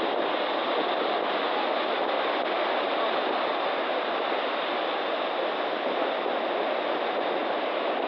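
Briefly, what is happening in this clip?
Storm surf on the Black Sea breaking along the beach.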